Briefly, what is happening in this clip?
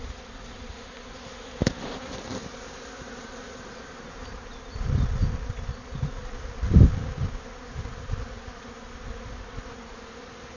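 Honeybees buzzing in flight around the hive entrances: a steady hum of many bees out on their first spring cleansing flight. A few low rumbles come in places.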